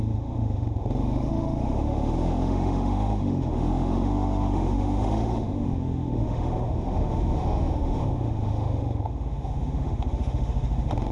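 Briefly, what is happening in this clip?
Honda four-wheeler (ATV) engine running under load as it is ridden through mud and puddles. Its pitch rises and falls as the throttle is worked.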